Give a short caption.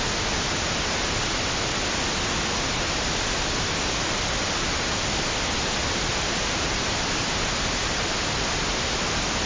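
Pink noise test signal: a steady, even hiss spread across the whole range, unchanging throughout.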